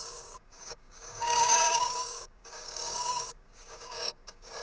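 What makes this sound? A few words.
wood lathe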